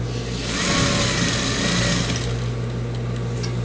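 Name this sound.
sewing machine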